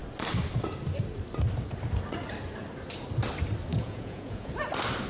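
Badminton rackets striking a shuttlecock back and forth in a fast rally: sharp single hits every half-second to second, the loudest just after the start and again about five seconds in.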